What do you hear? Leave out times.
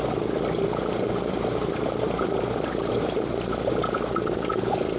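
Steady splashing and gurgling of water running into and circulating in a seawater holding tank.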